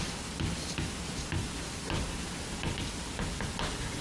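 Chalk writing on a blackboard: about ten sharp taps and clicks as the chalk strikes the board, unevenly spaced.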